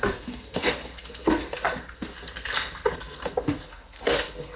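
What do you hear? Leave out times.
Small cardboard boxes being handled and stacked, with a handheld packing-tape dispenser used and set down.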